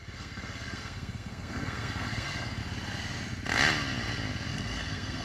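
Off-road dirt bike engines running steadily. About four seconds in comes a sudden loud burst as an engine revs and its pitch falls away while a bike crashes alongside.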